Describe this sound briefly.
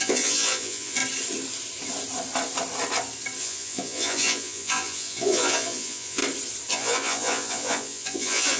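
Metal ladle stirring and scraping biryani masala in an aluminium pressure cooker, with irregular scrapes and clinks against the pot over the masala sizzling in oil.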